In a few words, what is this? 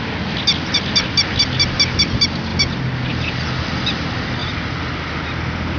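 animal call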